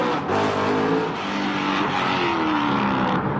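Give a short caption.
BMW Z4 GT3's naturally aspirated 4.4-litre V8, derived from the M3 E92 engine, revving hard. The engine note climbs and drops again and again as the car accelerates and lifts, loud throughout.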